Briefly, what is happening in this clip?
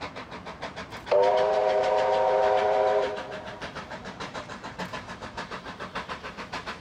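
Steam locomotive working hard as it approaches, its rapid exhaust beats growing louder.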